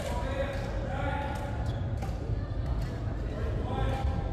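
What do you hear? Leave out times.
Voices talking and calling in a large sports hall, with sharp clicks of badminton rackets hitting shuttlecocks and shoes knocking on the court throughout.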